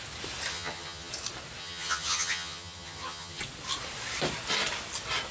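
People chewing grilled sausages, a scatter of short soft clicks and smacks from eating.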